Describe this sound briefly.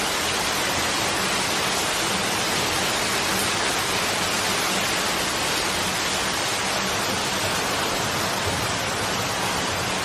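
Rain falling steadily: an even, unbroken hiss with no single drops or other events standing out.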